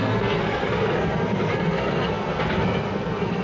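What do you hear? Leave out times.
Taiwan Railways TEMU1000 Taroko Express tilting electric multiple unit rolling away over the station's points.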